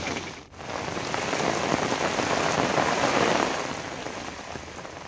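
Heavy rain pouring onto flooded ground, a steady hiss. It drops out for an instant just under a second in and grows gradually quieter over the last couple of seconds.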